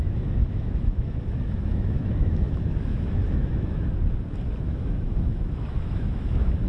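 Wind rumbling on the microphone over the steady rush of river water, with a fish wheel turning in the current and water pouring off its baskets.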